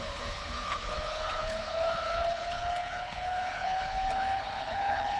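Zipline trolley pulleys running along the steel cable, giving a whine that climbs slowly and steadily in pitch as the trolley speeds up down the line.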